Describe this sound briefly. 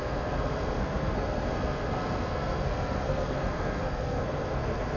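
Steady rush of airflow and engine noise heard inside a Boeing 737-800's flight deck on short final approach, even in level throughout with faint steady tones under the hiss.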